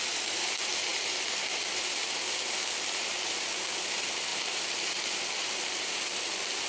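Swordfish fillet sizzling steadily as it sears over high heat in a frying pan, its outer side already caramelized. There is a faint tick about half a second in.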